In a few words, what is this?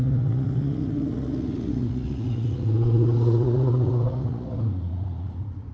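engine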